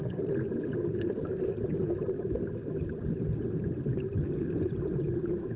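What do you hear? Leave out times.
Steady, muffled underwater rumble picked up by a submerged camera on the sea bed, a low drone with faint gurgling and no breaks.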